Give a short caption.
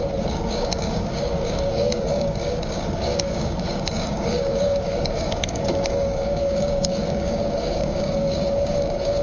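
Steady riding noise from a bicycle on a paved trail: a constant hum over a low rumble of tyres and wind on the microphone.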